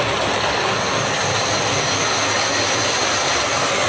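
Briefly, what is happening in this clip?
OO gauge model trains running on the layout track, the repaired Hornby J83 0-6-0 tank loco among them.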